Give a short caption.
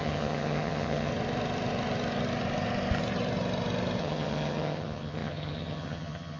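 Hovercraft engine and ducted fan running steadily as the craft travels over the water.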